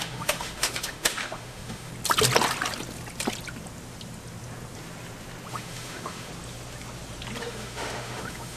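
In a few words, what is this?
water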